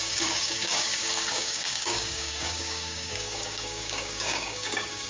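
A utensil stirring and scraping a stainless steel pan of frying peanuts, diced potato and green chillies, in irregular strokes over a steady gentle sizzle. The strokes stop about four seconds in, leaving the sizzle.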